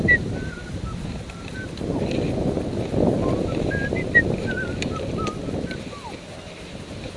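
Wind buffeting the camera microphone, with a scattered run of short, high whistle-like notes, two of them louder about half a second and about four seconds in, and one sliding down in pitch near the end; a few faint clicks.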